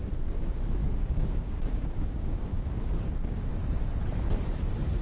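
Strong wind buffeting the microphone in a loud, steady rumble, with choppy sea washing against a small open boat.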